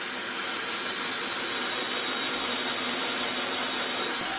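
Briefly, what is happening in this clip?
A handheld power tool running at a steady high whine in three long runs.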